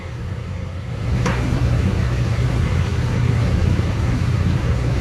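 An engine idling with a steady low hum that grows a little louder about a second in. A single short click comes about one and a half seconds in.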